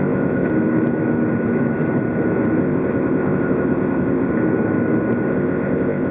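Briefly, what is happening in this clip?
Cabin noise of a Boeing 737-800 climbing out, heard from over the wing: its CFM56-7B turbofans running steadily at climb thrust, a constant rush of air with a few steady hum tones underneath.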